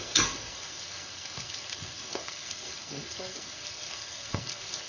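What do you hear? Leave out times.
Chopped onion sizzling in achiote oil in a saucepan on a gas burner.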